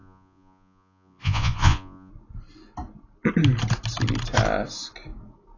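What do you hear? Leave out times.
Computer keyboard being typed on in three short runs of keystrokes, with brief pauses between them.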